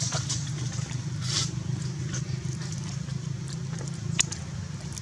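A steady low engine hum with scattered light clicks and rustles over it; the sharpest clicks come about one and four seconds in.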